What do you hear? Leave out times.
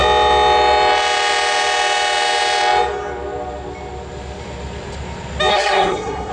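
EMD diesel freight locomotive Boston & Maine 327 sounding its multi-note air horn in the grade-crossing pattern: long, long, short, long. After the last blast the rumble of its diesel engine grows louder as it reaches the crossing and passes.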